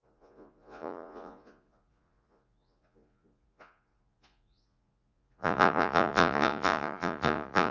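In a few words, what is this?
hatchet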